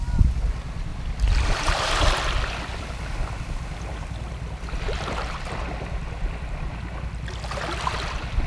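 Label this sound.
waves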